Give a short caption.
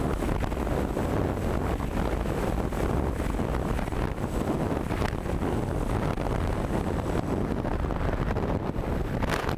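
Loud, steady rush of wind buffeting the microphone of the camera mounted on an FPV flying wing in low flight.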